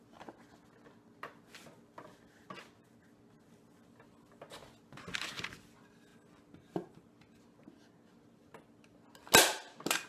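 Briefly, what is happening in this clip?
PowerShot manual staple gun firing staples through upholstery fabric into a wooden chair-seat board.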